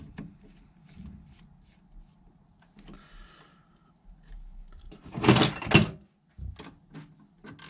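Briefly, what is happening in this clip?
Tap being turned by hand into a high-tensile steel bolt, cutting a thread: short clicking, grinding strokes of the tap and its wrench.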